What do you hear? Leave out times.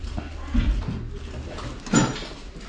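Clatter of objects being handled: framed pictures, boards and boxes knocking and scraping as they are flipped through, lifted and set down.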